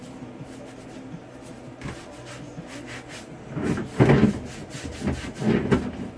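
Low and even for the first half, then several irregular sloshing and rubbing sounds as a wet loofah is dipped in shallow bath water and scrubbed, ending with one sharp knock against the bathtub.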